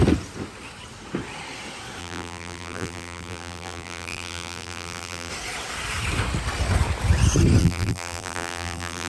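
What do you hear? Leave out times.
Radio-controlled off-road cars racing on a dirt track: a steady hiss of motors and tyres on loose dirt, broken by several sharp knocks.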